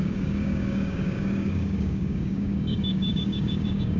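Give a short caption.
Kawasaki Z300 parallel-twin engine running at low speed.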